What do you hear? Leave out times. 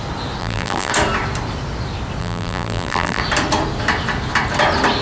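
Scattered light metallic clicks and knocks as screws, washers and a cross bar are fitted by hand to a Weber Spirit E-210 gas grill's sheet-metal frame.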